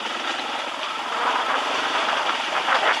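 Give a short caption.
Dirt bike engine running at riding speed under a steady rush of wind and tyre noise on a wet dirt track, with louder swells now and then.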